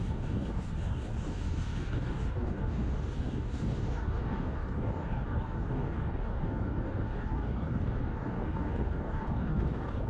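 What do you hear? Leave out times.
Wind rushing over the microphone of a bike-mounted camera at racing speed, about 23 mph, a steady rumble mixed with road-bike tyre noise on asphalt.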